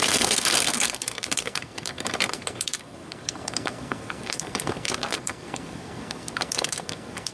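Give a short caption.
Clear plastic bags holding model-kit parts runners crinkling as they are handled. The crinkling comes in irregular bursts with quieter gaps between.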